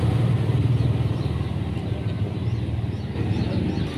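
Low, steady engine hum that slowly fades away, from a motor running somewhere other than the engine on the bench.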